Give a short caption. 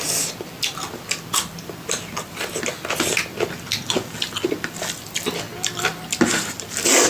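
Mukbang eating sounds: fingers mixing rice with eromba on a tray, and mouth and chewing sounds as it is eaten, made up of many short clicks.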